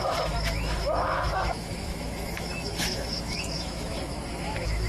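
Rural outdoor ambience: a steady high insect buzz with short rising bird chirps. Faint distant human voices come in the first couple of seconds.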